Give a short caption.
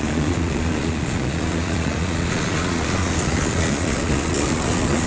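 Freight cars of a Canadian National freight train rolling past, their steel wheels running on the rails in a steady, loud noise that holds level throughout.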